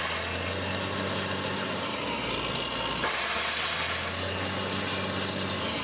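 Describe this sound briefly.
Truck-mounted borewell drilling rig running steadily under load while drilling, with compressed air blowing dust and cuttings up out of the hole.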